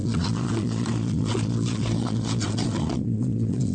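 1983 Topps baseball cards being flipped through by hand in their cardboard vending box: a run of quick papery ticks and scrapes as the cards are thumbed. A steady low hum runs underneath.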